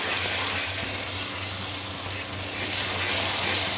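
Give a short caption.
Onion-tomato masala sizzling in hot oil in a pot as a little water goes in and it is stirred with a spatula.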